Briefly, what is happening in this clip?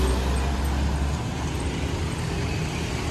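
City road traffic: motorcycles and cars passing.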